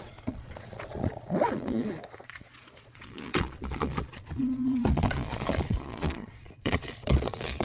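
Items being rummaged through and moved around in a cardboard box: rustling and scraping with a string of sharp knocks and clicks, plus handling noise from the phone recording it.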